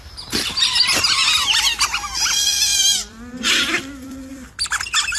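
A group of otters chirping and squeaking, with many high, wavering calls overlapping and briefly dropping off twice.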